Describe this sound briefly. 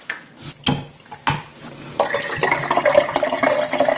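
Liquid poured from a bottle into a glass pitcher of ice.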